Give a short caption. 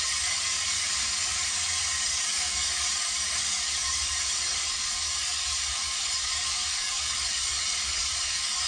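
Compressed air hissing steadily through the venturi of a coolant vacuum-fill tool, pulling a vacuum on the radiator.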